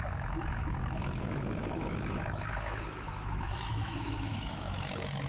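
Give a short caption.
A farm tractor's diesel engine running steadily, working soil with its front blade.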